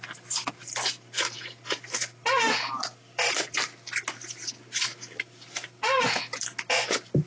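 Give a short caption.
Card-pack wrappers and packaging being handled: irregular crinkling and rustling, with a few short squeaky sounds.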